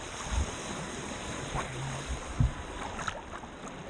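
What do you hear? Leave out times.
Radio-controlled jet boat running on a river: a steady high-pitched motor whine that swells now and then over rushing water.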